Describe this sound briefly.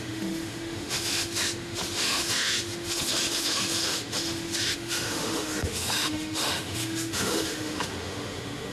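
Upholstery hot-water extractor running with a steady vacuum-motor hum whose pitch drifts a little as the load changes. Several loud rushing, hissing passes come as the clear upholstery tool is drawn across the fabric seat, sucking out water and dirt, with scattered clicks of the tool against the seat.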